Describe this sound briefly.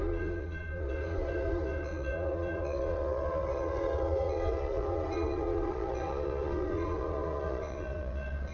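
Sounder commuter train's locomotive horn sounding four long blasts, the third shorter (long, long, short, long), as the train approaches and passes the grade crossing. Under it the crossing bell rings steadily, and a deep rumble of the passing train builds as it reaches the crossing.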